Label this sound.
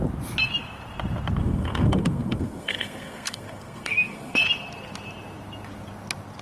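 wind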